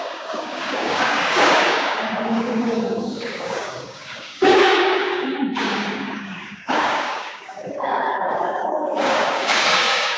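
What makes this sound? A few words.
voice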